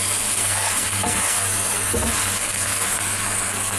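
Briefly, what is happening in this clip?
A wooden spatula stirs and scrapes chicken macaroni around a hot pan over a steady sizzle of frying.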